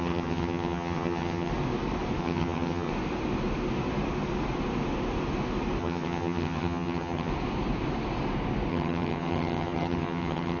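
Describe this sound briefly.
Steady, loud whir and hum of an electric locomotive standing with its ventilation blowers running.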